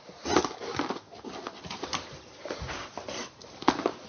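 A dog moving about on a carpet with scattered light knocks and rustles as it picks up rubber toys and drops them into a plastic tub.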